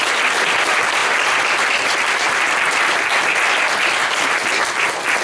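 Audience applauding, many hands clapping in a dense, even patter that dies down at the end.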